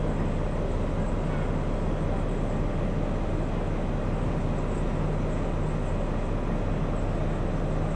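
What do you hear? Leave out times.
Steady low drone of an engine idling evenly, with no change in pitch or level.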